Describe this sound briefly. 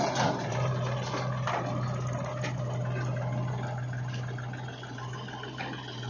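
Diesel engines of a JCB 3DX backhoe loader and a Mahindra tractor running.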